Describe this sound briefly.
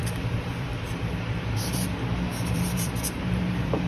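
Colored pencil scratching across watercolor paper in quick, irregular strokes, over a steady low hum.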